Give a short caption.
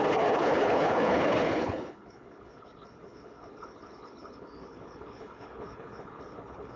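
A Škoda class 163 electric locomotive passes close by running light, growing louder to a peak, with its wheels clicking over the rail joints.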